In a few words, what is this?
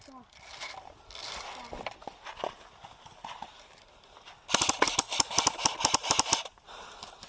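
airsoft gun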